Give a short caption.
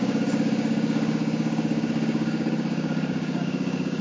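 Riding lawn tractor's small engine running steadily as it drives by towing a bike trailer.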